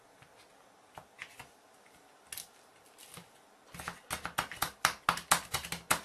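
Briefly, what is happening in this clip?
Two spatulas chopping and scraping ice cream mix on the frozen metal plate of a rolled-ice-cream maker.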